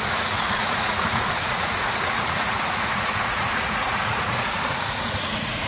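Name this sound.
stream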